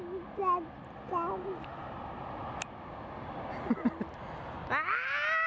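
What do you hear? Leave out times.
A dog whining.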